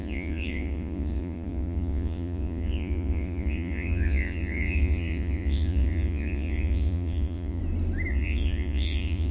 Brno, Lužánky - park ambience
04:00 Brno, Lužánky
(remote microphone: AOM5024/ IQAudio/ RasPi2)
Jihovýchod, Česko, 27 June 2021, 04:00